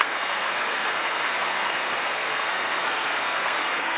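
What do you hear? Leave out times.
Rainforest ambience picked up by trail cameras. First a steady, even hiss with faint high insect trills.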